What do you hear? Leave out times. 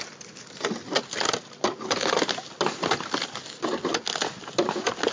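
Old wood shakes and black roofing felt being pried up and rolled off a plywood roof deck with a long-handled tear-off tool: irregular cracking and splintering of the shakes with scraping and crackling all the way through.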